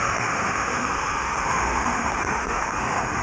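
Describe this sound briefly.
Noodle broth poured in a steady stream from a pot into a frying pan of sautéed celery, bacon and chicken, a continuous splashing pour.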